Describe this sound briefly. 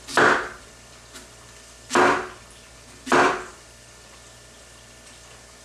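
Large hunting knife slicing through a zucchini and striking a wooden cutting board.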